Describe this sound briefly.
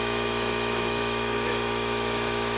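A power tool's motor running in long steady stretches, its whine dipping in pitch as it starts and takes load.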